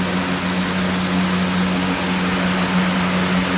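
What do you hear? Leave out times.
Air conditioner running: a steady blowing hiss over a constant low hum.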